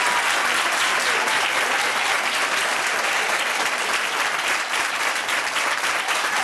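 Loud, steady applause from many people clapping.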